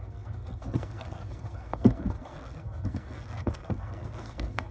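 Hands handling a premium leather Nike Air Force 1 sneaker and its tissue paper: scattered taps, rubs and rustles, the sharpest knock about two seconds in, over a steady low hum.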